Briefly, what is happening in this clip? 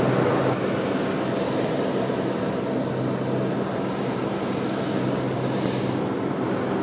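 Single-engine propeller plane in flight, heard from inside the cabin: a steady drone of engine and propeller, its tone shifting slightly a few times.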